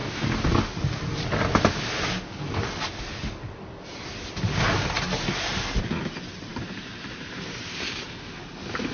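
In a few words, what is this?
body movement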